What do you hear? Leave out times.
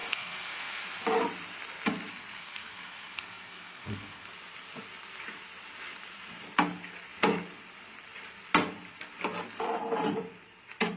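Chopped tomatoes sizzling in hot oil in a frying pan, with a wooden spatula stirring and knocking against the pan.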